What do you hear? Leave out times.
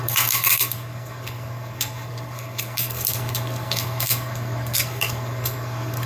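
Fingers peeling cooked shell-on shrimp, the shells crackling and clicking in scattered small snaps.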